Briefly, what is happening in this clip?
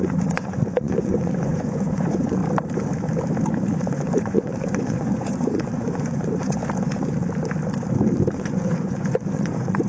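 Underwater sound picked up by a submerged camera in a fast current: a steady low rumble with many sharp clicks scattered throughout.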